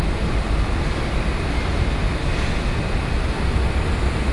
高雄國際航空站 (KHH), Taiwan - Environmental sounds
Environmental sounds, Airports near ambient sound
Kaohsiung City, Xiaogang District, 中山四路機車專用道, 14 May, ~09:00